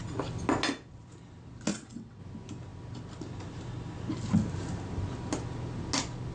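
Small metal camera parts clicking and clinking as they are handled and set down on a workbench: several separate sharp clicks, spread out a second or so apart.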